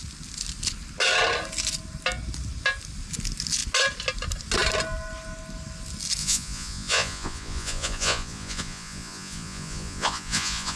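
A knife blade clinking against a metal frying pan as food is cut into it: a few sharp metallic clinks that ring on briefly, the loudest about a second in and about four and a half seconds in, among smaller scattered clicks.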